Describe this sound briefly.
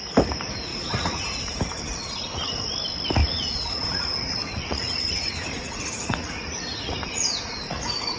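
Forest ambience: many small birds chirping in short, quick calls over a steady high-pitched insect drone, with soft footsteps on a dirt trail and a few sharp clicks, the loudest late on.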